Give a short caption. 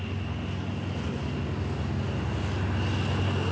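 Hitachi diesel-electric locomotive passing with its train.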